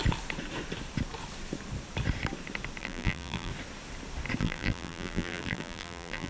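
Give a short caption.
Close handling noise of objects being picked up and moved, including a laptop: irregular soft knocks and rustles with a few sharp clicks.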